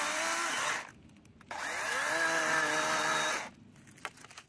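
DeWalt 20V XR brushless 12-inch battery chainsaw running on a log with a steady whine that stops about half a second in. About one and a half seconds in it spins up again with a rising whine, runs for a couple of seconds and cuts off. Light knocks and crackles of the log being handled follow.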